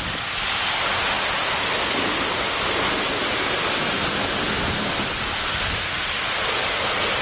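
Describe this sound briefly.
Roar of a tall waterfall, about 100 m high, heard from right behind the falling water: a loud, dense, unbroken rush. Spray and air pushed by the falls buffet the microphone in irregular low gusts.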